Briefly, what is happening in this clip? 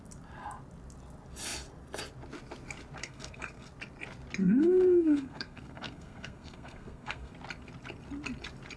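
A person eating cold jjamppong noodles.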